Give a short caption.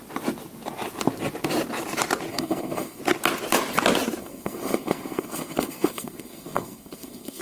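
Hands working open a tight black cardboard packet and sliding out paper manuals.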